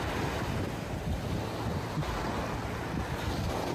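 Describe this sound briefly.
Small sea waves breaking and washing up on a sandy beach in a steady wash of surf, with wind buffeting the microphone in low rumbles.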